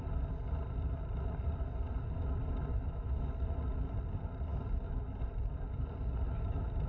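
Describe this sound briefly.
Steady low rumble of wind buffeting a handlebar-mounted GoPro and road vibration as a road bike rolls along at speed.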